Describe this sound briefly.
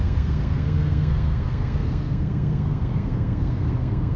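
Steady city street noise: a constant low hum of road traffic with an even hiss over it.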